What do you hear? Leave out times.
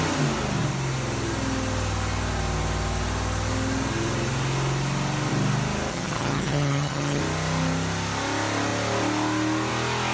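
GM LS-based 408 cubic-inch stroker V8 on an engine dyno making a full pull.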